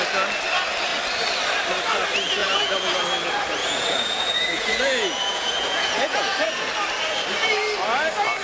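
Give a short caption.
Boxing arena crowd: many voices talking and shouting over one another in a continuous din.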